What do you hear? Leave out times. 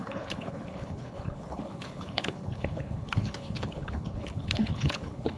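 Sea water lapping against a small wooden jukung boat, a steady low rush with many small scattered clicks and knocks throughout.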